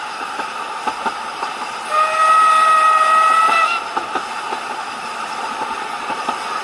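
Steam locomotive whistle blown once for about two seconds, a single steady note. Underneath, the carriage runs along with a steady rolling noise and scattered wheel clicks.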